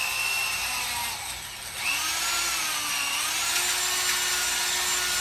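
Corded electric drill spinning a wire wheel brush against ceramic tile and grout, scrubbing off paint softened by chemical stripper. The motor whine shifts in pitch under load, eases off briefly about one and a half seconds in, then picks straight back up.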